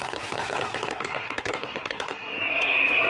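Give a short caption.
Fireworks going off: shell bursts and bangs.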